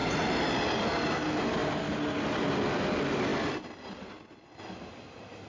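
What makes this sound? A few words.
train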